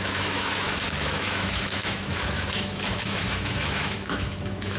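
A plastic zip-top bag rustling and crinkling as crushed sandwich-cookie crumbs are shaken out of it into a mixing bowl, with a few light knocks.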